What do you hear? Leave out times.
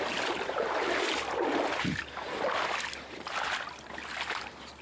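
Creek water splashing and sloshing in irregular strokes.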